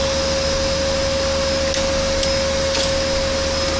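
Steady electrical hum with a faint constant tone in the recording, with three faint keyboard clicks about two to three seconds in, as a method name is typed into a code editor.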